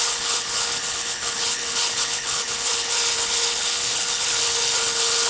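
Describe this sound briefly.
Chicago Electric finger sander (a narrow-belt electric file) running steadily, its sanding belt rubbing over the carved wood of a small bear: a constant motor whine under the hiss of abrasive on wood.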